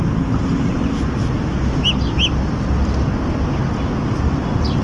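Ducklings peeping: two short, high peeps in quick succession about two seconds in and a fainter one near the end, over a steady low rumble.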